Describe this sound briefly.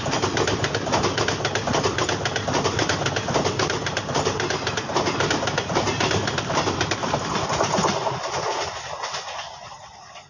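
Jamnagar–Tirunelveli superfast express train crossing a river bridge at speed.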